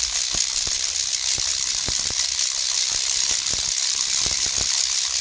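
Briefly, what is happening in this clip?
Homemade electrostatic corona motor running on a high-voltage module, its rotor spinning steadily: a continuous fast crackling hiss from the electrodes and rotor.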